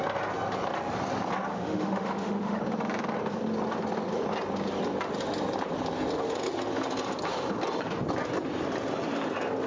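Steady rumbling rattle of a rolling vehicle and metal on metal, as the old truck is pushed and pulled along the steel deck of a car-hauler trailer.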